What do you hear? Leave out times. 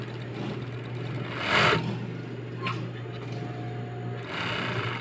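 Industrial overlock sewing machine running: a steady low motor hum under repeated bursts of fast stitching as fabric is fed through.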